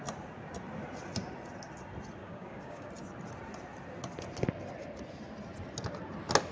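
Scattered clicks and light knocks of hard plastic and metal as the plastic CPU fan shroud of a Dell Vostro desktop is handled and fitted inside the case. There is a small cluster of clicks about halfway, and the loudest knock comes about two-thirds of the way in.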